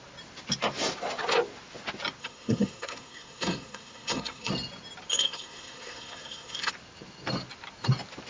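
Light metal clinks and knocks at irregular intervals as the Boxford lathe's motor pulley and countershaft assembly is handled and taken apart by hand.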